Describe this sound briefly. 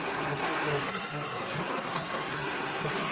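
Belt-driven metal lathe running.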